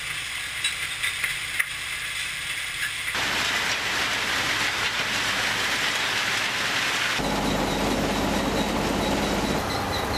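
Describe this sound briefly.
Aggregate washing and screening plant machinery running, with wet gravel churning through screw washers and over vibrating screens. The steady noise changes abruptly several times, at cuts between different machines.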